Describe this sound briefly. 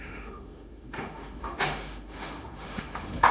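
A few faint knocks and scrapes of household objects being handled.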